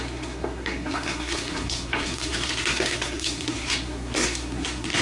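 Plastic shrink wrap crinkling and crackling as it is peeled and torn off a large instant-noodle bowl, with a couple of sharper clicks near the end.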